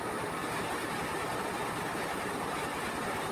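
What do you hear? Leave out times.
Truck-mounted rice mill running steadily: a single-cylinder diesel engine driving the rice husker and polisher by belts, with a dense, even mechanical clatter.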